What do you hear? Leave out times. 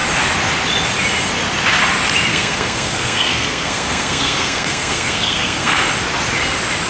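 Outdoor forest ambience: a steady background hiss under a faint, high, evenly pulsing insect buzz, with scattered short bird chirps and three brief rasping calls.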